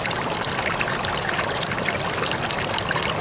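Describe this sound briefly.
Steady running water, like a flowing stream: an even rushing and trickling with no breaks or rhythm.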